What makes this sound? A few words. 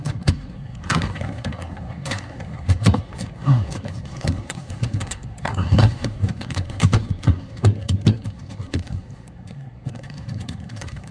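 access panel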